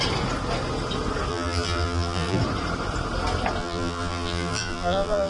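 Steel ladle stirring and scooping hot oil in a wok, clinking sharply against the wok's side several times, over the steady rush of a gas burner.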